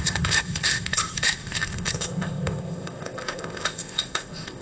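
Steel C-clamp being set over a steel block and tube on a steel welding table and its screw turned down: a run of light metal clicks and clinks, thick at first and thinning out after about two seconds, with a few more near the end.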